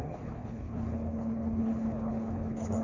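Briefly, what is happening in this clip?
Steady low mechanical rumble with a constant hum, like a distant engine or traffic.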